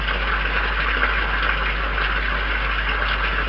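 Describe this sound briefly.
Steady background hiss with a constant low hum, the microphone noise of a night-vision security camera; no distinct sound from the feeding fox stands out.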